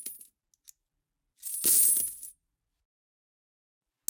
Playing and dropping Coins
Dropping small and large amounts of coins into a pile of coins.
dime, coin, money, coins, cents, dollar